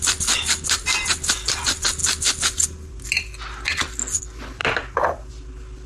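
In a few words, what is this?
pepper mill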